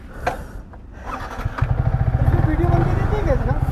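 Yamaha R15 V3 motorcycle's single-cylinder engine starting up about two seconds in, then idling steadily with an even low beat.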